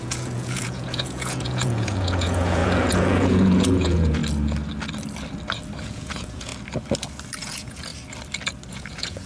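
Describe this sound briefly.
Crunching bites and chewing of a battered fried skewer, with many sharp crisp clicks.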